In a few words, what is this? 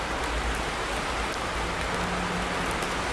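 rain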